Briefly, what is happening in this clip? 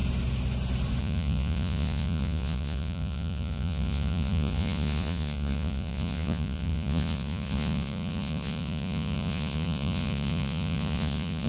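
Scania N94UB single-deck bus engine running while the bus drives, heard from inside the passenger saloon.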